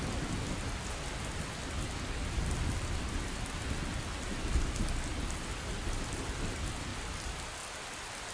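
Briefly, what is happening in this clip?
Thunderstorm.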